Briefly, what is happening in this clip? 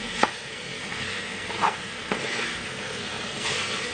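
Chicken curry with potatoes and carrots sizzling in a metal wok, its cooking water nearly boiled away.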